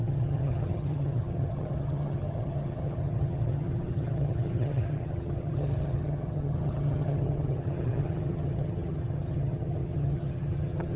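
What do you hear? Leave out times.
A vessel's engine running with a steady low drone.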